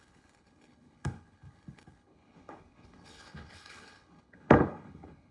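Hands working tortilla dough balls on a floured marble counter: soft rubbing and scraping, a sharp click just over a second in, about a second of scraping around the middle, and a loud sharp knock near the end.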